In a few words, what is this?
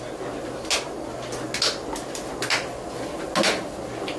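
pottery handling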